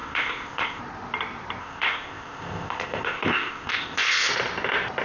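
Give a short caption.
Kitchen utensil clicking and tapping against a food storage container as dressed pasta is spooned into it.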